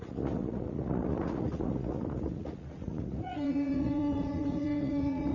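Rumble and rattle of a moving passenger train, heard from an open coach doorway. About three and a half seconds in, a locomotive horn starts one long, steady blast that carries on to the end.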